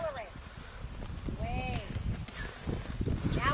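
Horse's hoofbeats at the canter on sand arena footing, dull knocks that grow louder near the end as the horse comes up to a jump.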